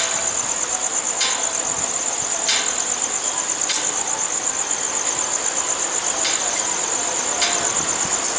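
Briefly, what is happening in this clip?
Insects, crickets or katydids, chirring in a steady high-pitched drone.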